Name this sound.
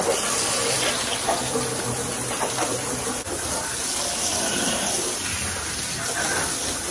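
garden hose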